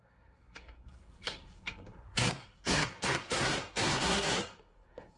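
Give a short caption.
Cordless ratchet run in a series of short bursts, snugging down bolts on a transmission mount after they were started by hand. The later bursts run longer.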